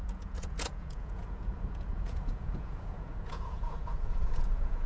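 Clicks of the key in the ignition of a Toyota Hilux Revo, a short chime, then its 2.4-litre four-cylinder turbodiesel starting about four seconds in and running.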